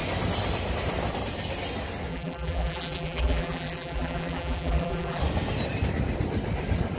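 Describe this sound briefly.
Intermodal freight train of double-stack container cars and trailer cars rolling past at close range: a steady rumble and clatter of steel wheels on the rails, with thin high wheel squeals now and then.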